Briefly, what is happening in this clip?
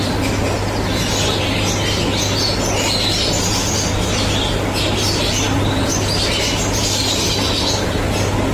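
Birds chirping continuously, many short high chirps overlapping one another, over a steady low hum.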